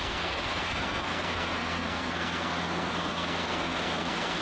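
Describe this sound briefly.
Wind buffeting the microphone over open water, with a steady low boat-engine drone underneath.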